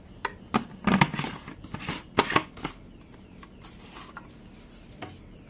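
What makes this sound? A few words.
paint sprayer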